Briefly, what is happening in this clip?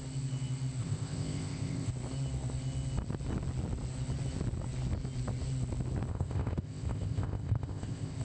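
Model hexacopter's six electric motors and propellers whirring, heard close up from the camera on the aircraft.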